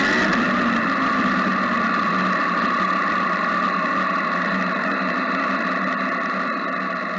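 Yamaha MT-09's inline three-cylinder engine running steadily at low revs, picked up by an action camera's microphone on the bike.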